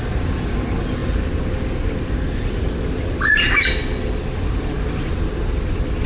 sound of birds, traffic sound, sound of the plane, Binaural recordings, Sony PCM D100+ Soundman OKM II